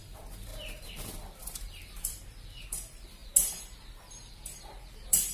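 Pigeons bathing in a shallow tub of water, splashing and flapping their wings in short irregular bursts, with two louder splashes about halfway through and near the end. Faint short bird calls are heard between them.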